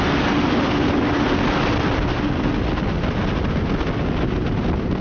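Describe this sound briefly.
Motorcycle riding at highway speed: heavy wind rush on the microphone over a steady engine drone.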